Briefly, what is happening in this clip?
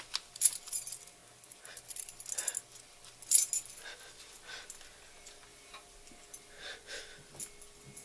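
A bunch of keys jangling and clinking in scattered bursts, over a faint steady hum.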